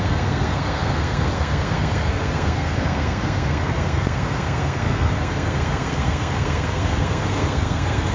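Many parked diesel semi-trucks idling together: a steady, unbroken low engine drone with a haze of noise above it.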